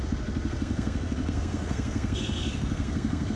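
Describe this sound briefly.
Motorcycle engine with a carbon-fibre slip-on muffler, heard from the rider's position while riding in traffic.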